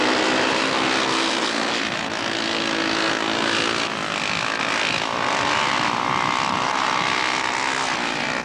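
Speedway motorcycles racing past, their 500cc single-cylinder methanol engines revving hard, with the pitch rising and falling as the bikes accelerate and back off. The engine noise eases slightly near the end as the bikes move away down the far straight.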